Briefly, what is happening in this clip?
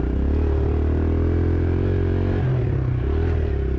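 Dirt bike engine running steadily as the bike is ridden along a trail.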